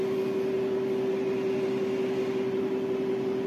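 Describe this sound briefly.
Electric reach truck's hydraulic pump motor running with a steady, unchanging hum as the mast lifts a loaded pallet.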